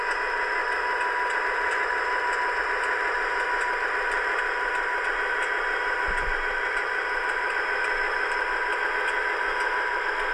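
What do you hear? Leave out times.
Sound-fitted Dapol OO gauge Class 59 model locomotive playing its recorded EMD two-stroke diesel engine sound through its small onboard speaker. The engine note runs steadily at an even pitch, thin and without deep bass.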